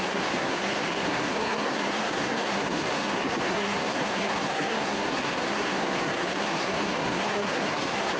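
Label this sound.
water main break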